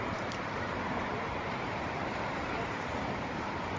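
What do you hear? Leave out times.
Steady city traffic noise carried over the river, an even rumble and hiss with no breaks.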